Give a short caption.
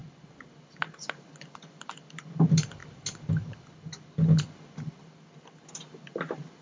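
Irregular clicks and a few duller knocks of a Tesla Model 3's plastic front bumper clips and fasteners being worked loose by hand, over a faint steady low hum.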